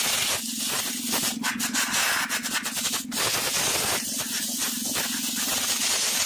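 Compressed-air blow gun hissing in repeated bursts as it blows dust and grime off Maruti Alto brake caliper parts, with a run of sharp clicks near the middle.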